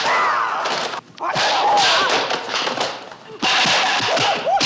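FPV quadcopter's motors and propellers revving in repeated surges, the pitch sweeping up and down with the throttle as it manoeuvres, with rushing air noise. The sound dips briefly about a second in and again past three seconds.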